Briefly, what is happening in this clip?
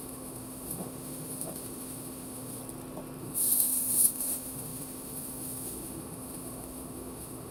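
Chicken satay skewers sizzling on a hot grill.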